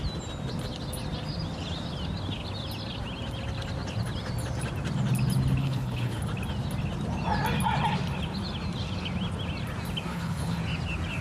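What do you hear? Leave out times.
Outdoor ambience of many small birds chirping and twittering over a low steady rumble.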